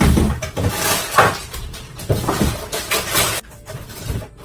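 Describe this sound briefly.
Packs of frozen food being lifted out and shifted about in plastic freezer drawers: rustling of packaging with scattered knocks and clatters of plastic.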